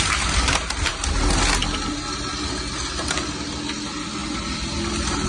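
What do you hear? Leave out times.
ROLL-STRIPPER RO-2 electric floor stripper running, its blade prying glued three-layer parquet off the screed: a steady motor hum with wood cracking and pieces clattering several times.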